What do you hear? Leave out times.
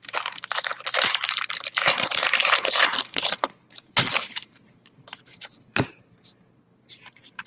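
Trading cards handled with light clicks and rustles.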